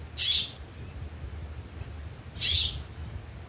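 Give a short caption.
A bird calling.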